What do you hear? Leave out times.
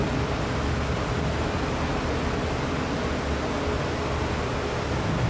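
A bank of large electric fans blowing wind across a wave tank: a steady rushing noise with a constant low hum.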